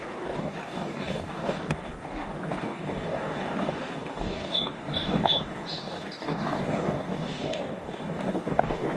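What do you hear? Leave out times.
Shallow river current rushing and splashing close to a wading angler.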